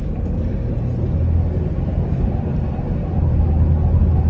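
Car engine running with a steady low rumble that grows a little louder about three seconds in. The car has sat unused for months on an overnight-charged battery, and its owner takes the bit of noise as expected.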